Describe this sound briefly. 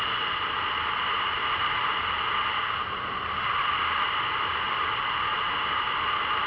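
Motorcycle cruising at steady speed on an open road, heard from on the bike: a constant rush of wind and road noise over the engine.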